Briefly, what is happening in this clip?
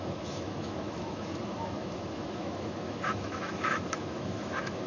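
Paper sheets being handled and slid on a board: a few short rustles and taps.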